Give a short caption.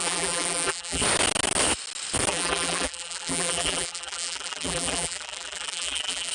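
Angle grinder running with a steady high whine while a copper tube is pressed against its abrasive disc in about ten short, loud bursts of grinding.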